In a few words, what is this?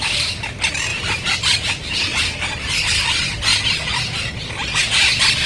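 parakeet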